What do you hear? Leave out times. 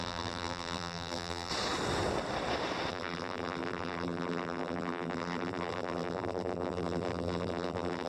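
Wind buffeting a microphone held out of the window of a moving car, mixed with the car's road noise.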